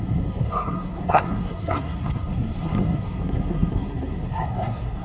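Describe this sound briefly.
Sled dogs in harness giving a few short rising yips and whines while the team runs, over a steady low rumble of the moving sled and wind on the microphone.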